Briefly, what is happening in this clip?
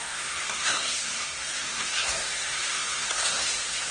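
Marinated prawns sizzling as they fry on a large iron tawa.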